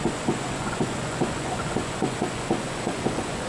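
Stylus tapping and sliding on a tablet screen while writing by hand: irregular light ticks, about four a second.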